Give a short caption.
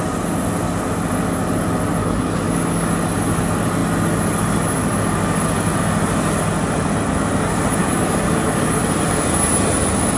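Diesel engine of a FAW heavy truck loaded with iron, pulling uphill at steady revs and growing steadily louder as it approaches.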